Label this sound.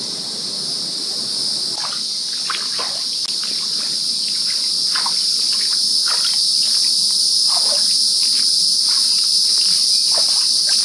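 insects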